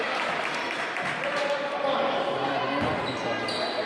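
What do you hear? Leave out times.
Basketball game sounds in an echoing gym: a ball bouncing on a hardwood floor, sneakers squeaking and spectators talking and calling out.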